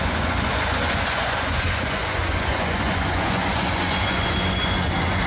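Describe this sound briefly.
Diesel passenger train passing over a level crossing.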